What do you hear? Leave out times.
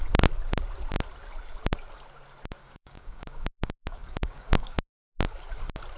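Wind buffeting an outdoor webcam microphone, a rough low rumble in uneven gusts over a faint wash of water, cutting out to silence several times.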